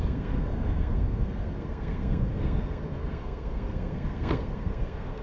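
Wind buffeting an action-camera microphone on a moving bicycle, with steady low rumble from the ride. A single sharp click comes about four and a half seconds in.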